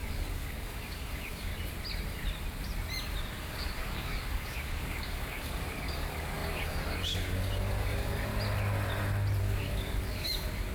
Beitou 復興崗, Taipei City - Early morning streets